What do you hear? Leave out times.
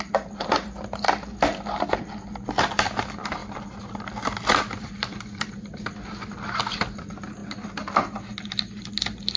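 A die-cast toy car's blister pack being opened by hand: the card backing tearing and the clear plastic blister crinkling, with irregular sharp crackles and snaps.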